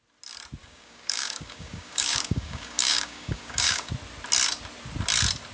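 Socket ratchet fitted with a 12 mm deep-well socket tightening a nut: bursts of fast pawl clicking on each back-swing, about eight in a row, one every three-quarters of a second, starting about half a second in.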